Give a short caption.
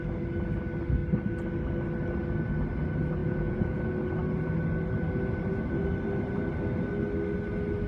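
Boeing 737 turbofan engines heard from the cabin over the wing: steady whining tones at low power.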